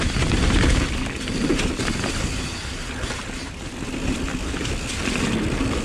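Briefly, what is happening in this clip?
Mountain bike descending a wet, muddy trail, heard from a rider-mounted camera.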